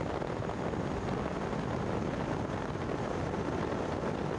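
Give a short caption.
Steady rushing noise of a motorboat running across calm water, with wind on the microphone.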